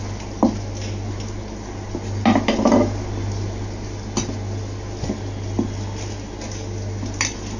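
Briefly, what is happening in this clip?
Wooden rolling pin rolling and knocking on a round aluminium rolling board as dough is rolled out thin.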